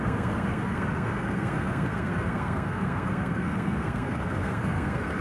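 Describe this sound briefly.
Steady road noise of a car driving at freeway speed: tyres and engine making an even, low rumble that does not change.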